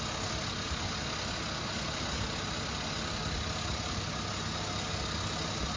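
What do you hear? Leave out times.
CNC lathe running, its spindle turning a steel workpiece while a carbide insert turns a taper, with a steady machine hum and a constant high whine.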